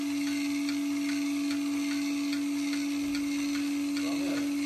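Portable bucket milking machine switched on, its vacuum pump motor starting at once into a loud steady hum, with a regular ticking about twice a second from the pulsator.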